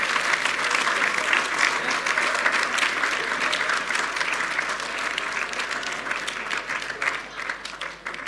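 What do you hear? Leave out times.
Audience applauding.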